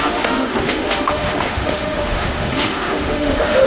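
Outdoor street ambience: faint voices of people talking at a distance, over a steady low rumble.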